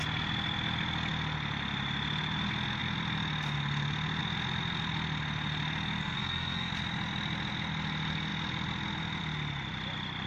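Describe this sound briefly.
Truck engine labouring as it hauls a full load of sugarcane across soft field ground, its pitch rising and falling throughout.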